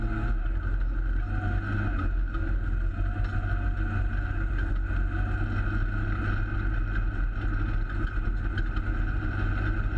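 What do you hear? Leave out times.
Holden Torana race car's engine heard from inside the cabin under racing load, its pitch rising and falling as it revs through the turns, over a steady loud din of wind and tyre noise.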